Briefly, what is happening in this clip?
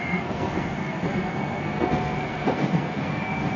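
Running sound inside a JR Central 373 series electric multiple unit: steady motor and inverter tones over the rumble of the wheels on the rails.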